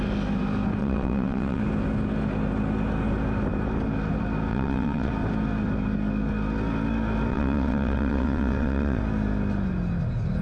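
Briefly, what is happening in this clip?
Polaris General XP4 side-by-side's twin-cylinder engine under way on a dirt trail.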